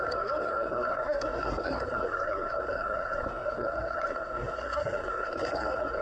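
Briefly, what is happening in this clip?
Underwater sound picked up by a submerged camera: a steady two-tone hum over a wash of water noise, with scattered faint clicks and knocks.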